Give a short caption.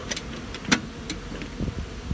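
Many honeybees buzzing in flight, with scattered clicks and knocks from wooden hive boxes being handled.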